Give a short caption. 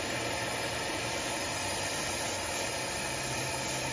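Brazing torch flame hissing steadily as a copper refrigerant line joint is brazed under a nitrogen purge.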